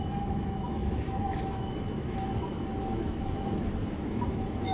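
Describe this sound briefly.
CAF Urbos 3 light rail tram rolling past through a street curve.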